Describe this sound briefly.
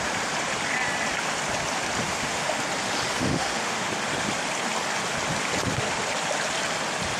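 Steady rush of running water from a hillside stream.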